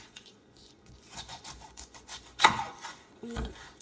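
A kitchen knife sawing through a whole pineapple's tough rind on a wooden cutting board, with faint repeated scraping strokes. There is one sharp knock of the blade against the board a little past halfway.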